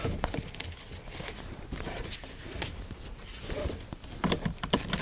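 Seat belt webbing rustling and sliding as it is pulled out and wrapped around a steering wheel to tie it off, with a few light clicks near the end.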